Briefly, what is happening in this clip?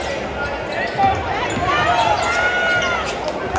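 A basketball being dribbled on a hardwood gym floor during live play.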